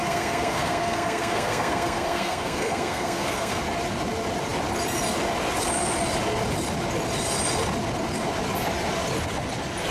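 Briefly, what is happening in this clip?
Southern Class 377 Electrostar electric multiple unit running past close by: a continuous rumble, the wheels clicking over rail joints and points, and a steady high-pitched wheel squeal.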